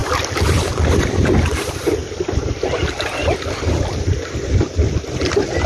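Wind rumbling on the microphone in uneven gusts, with a faint noisy hiss over it.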